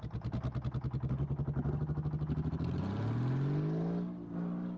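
Detroit Diesel two-stroke diesel engine on a generator set running loud, with a fast, even pulsing beat. About three seconds in, its pitch rises as the engine revs up, then holds steady at the higher speed.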